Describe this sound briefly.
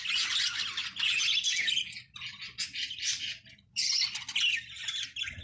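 A flock of budgerigars chattering, with high chirps and squawks.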